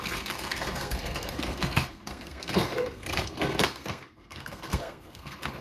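Plastic wrapping on a parcel crinkling and rustling in a rapid run of crackles as hands pull it open, with a short lull about four seconds in.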